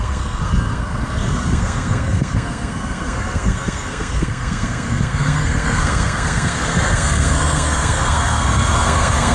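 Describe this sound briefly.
Volvo A30E articulated dump truck driving and manoeuvring, its diesel engine running steadily with its pitch shifting as it moves.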